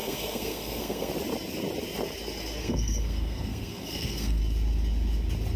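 Low, steady rumble of a passenger ferry under way, with wind noise on the microphone; the rumble grows louder about two-thirds of the way in.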